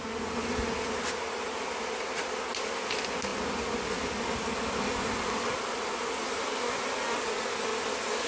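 Many honey bees buzzing around a hive entrance, a steady hum that cuts off suddenly near the end. A couple of sharp clicks about two and a half to three and a half seconds in.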